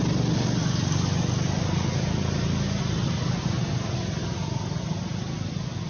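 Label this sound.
vehicle engine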